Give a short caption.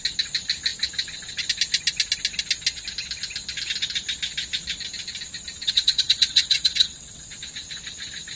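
Night insects chirping.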